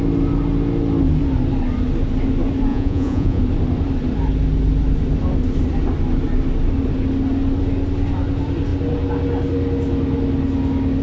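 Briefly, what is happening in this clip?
Double-decker bus diesel engine heard from the upper deck.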